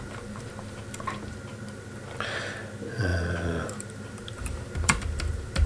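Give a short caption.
Scattered, irregular keystrokes on a computer keyboard.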